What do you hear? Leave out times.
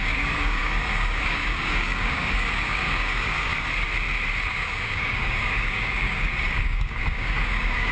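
Loud, steady wind noise buffeting a helmet-mounted camera in the open cockpit of a Pescarolo prototype race car at speed. The engine is heard faintly underneath, its note rising a few times as the car accelerates.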